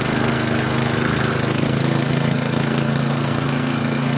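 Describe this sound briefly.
8 HP Tecumseh single-cylinder four-stroke engine running at a steady speed, driving car alternators through V-belts on a homemade engine-driven welder.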